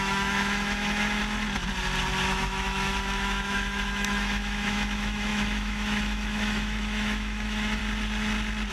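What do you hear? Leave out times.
125cc two-stroke shifter kart engine running at racing speed, heard from on board: its pitch climbs steadily through each gear and drops at every gear change, again and again.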